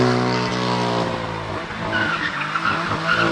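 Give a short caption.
BMW M4's twin-turbo straight-six held at high revs while the rear tyres squeal and spin through donuts.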